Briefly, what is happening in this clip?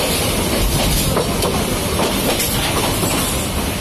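Passenger train of the Yangon Circular Railway running, heard through an open carriage window: the steady noise and rattle of the wheels on the rails.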